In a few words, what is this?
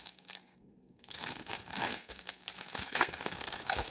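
foil wrapper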